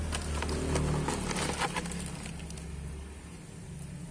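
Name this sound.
rustling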